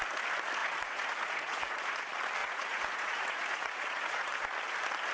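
A large audience filling a hall applauding steadily, a dense, sustained round of clapping.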